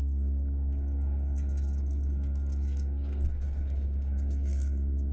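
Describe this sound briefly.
Vortex mixer running with a paint dropper bottle pressed into its silicone cup: a loud steady hum, used to stir up paint whose pigment has settled.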